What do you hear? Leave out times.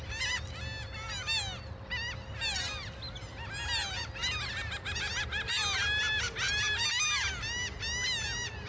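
A flock of gulls calling.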